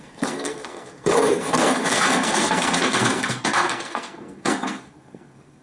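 A box full of metal screws and bolts thrown down a flight of stairs: the box and loose hardware clatter and rattle as they tumble for about three seconds, with one hard bang near the start and a last single knock near the end.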